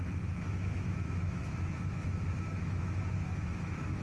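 Steady road and engine noise of a moving vehicle heard from inside it, mostly low-pitched and even throughout.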